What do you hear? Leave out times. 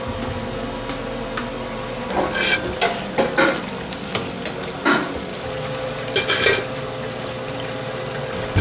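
Breaded chicken cutlets deep-frying in a commercial fryer, a steady sizzle.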